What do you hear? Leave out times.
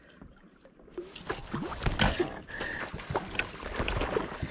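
Scattered knocks and clicks of fishing gear and hands against a small boat, over low water and wind noise.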